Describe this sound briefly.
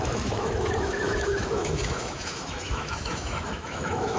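Dogs moving about close by through bush undergrowth.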